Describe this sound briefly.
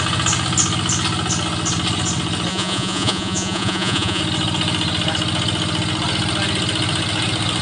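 Two-wheel hand tractor's engine running steadily while it tills a flooded rice paddy.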